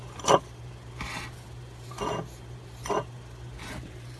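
Short scraping and rustling noises as the homemade pencil-lead arc device is handled on the wooden tabletop, about once a second, over a faint steady hum.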